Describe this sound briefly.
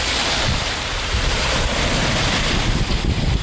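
Small waves lapping and splashing against a concrete pipe at the water's edge, with wind rumbling on the microphone throughout.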